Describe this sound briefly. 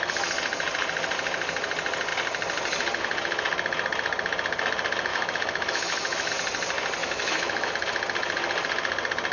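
Metal lathe running with a steady high whine while a cutting tool faces the front of a cast flywheel, with stretches of hissing cutting noise.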